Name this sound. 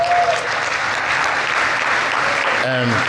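applause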